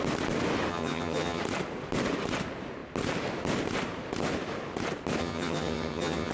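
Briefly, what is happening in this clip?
Funke consumer fireworks going off.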